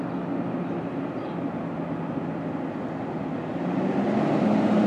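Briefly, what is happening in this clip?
Diesel rear-loader garbage truck driving past: its engine grows louder as it approaches.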